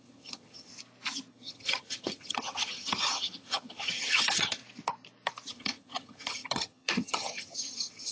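Cardboard box and paper instruction manual being handled as the contents are taken out: irregular rustling, scraping and small knocks, loudest about four seconds in.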